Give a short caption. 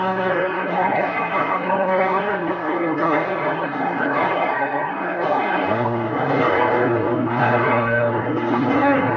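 Several swinging church bells of the Protestant town church's large peal ringing together in an overlapping, continuous clangour.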